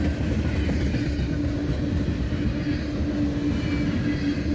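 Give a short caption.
Crude oil tank cars of a freight train rolling past close by: a loud, even rumble of steel wheels on rail, with one steady tone running through it.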